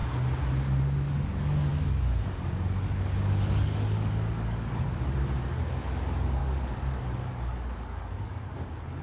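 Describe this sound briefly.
Cars driving past on a street, old Soviet Ladas and a military jeep among them, with engine hum and road noise.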